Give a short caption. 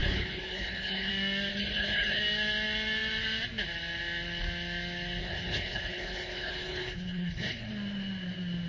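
Spec Racer Ford's four-cylinder engine heard from the cockpit at racing speed.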